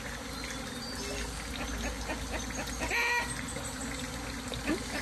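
A chicken gives one short call about two and a half seconds in.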